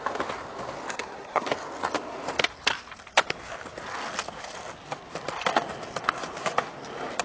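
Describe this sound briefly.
Skateboard wheels rolling on concrete, broken by many sharp clacks and knocks of the board hitting the ground and a concrete ledge.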